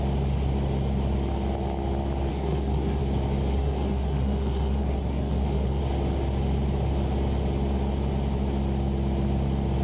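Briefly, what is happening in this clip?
Cessna 150's Continental O-200 four-cylinder engine and propeller running with a steady drone on final approach to landing.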